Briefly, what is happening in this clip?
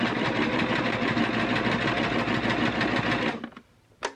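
Household electric sewing machine running steadily, its needle stitching through fabric in rapid strokes, back in working order after a problem.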